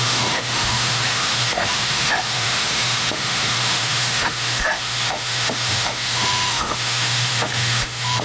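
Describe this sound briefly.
Ground meat and diced vegetables sizzling as they stir-fry in a metal wok. A steel spatula stirs and scrapes through them, clinking against the pan over and over.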